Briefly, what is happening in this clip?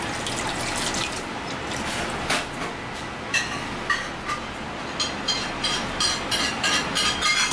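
Running tap water in a stainless-steel sink while fish pieces are rinsed in a bowl.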